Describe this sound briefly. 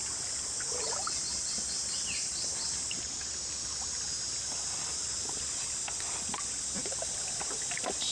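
Insects calling steadily in a high band over a trickling stream.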